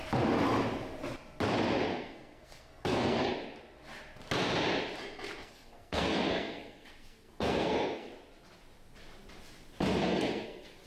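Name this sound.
knocking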